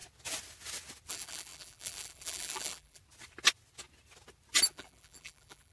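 Plastic shipping wrap rustling and crinkling as it is handled and pulled off a mini bike, with two sharp clicks about a second apart near the middle.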